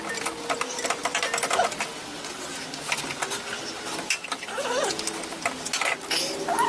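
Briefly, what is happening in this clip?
Hand ratchet clicking in quick, uneven runs as a bolt on the engine is worked.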